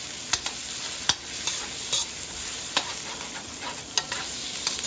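Ginger, shallots, garlic and chilies sizzling as they sauté in hot rendered chicken fat in a wok. A metal spoon stirring them clinks and scrapes against the pan every second or so.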